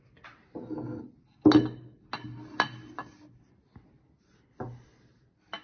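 Small glass jars and a plate clinking and knocking as wet paper-towel strips are lifted out of the jars and set down. There is a series of sharp clinks with a short ring, the loudest just under one and a half seconds in, and a few more after it.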